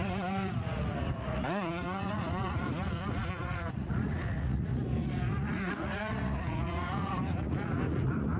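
Two-stroke motocross bike engines racing on the track, their pitch repeatedly rising and falling as the riders work the throttle, several engines overlapping over a low rumble.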